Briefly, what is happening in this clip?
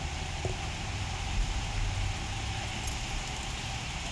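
Steady road-traffic noise.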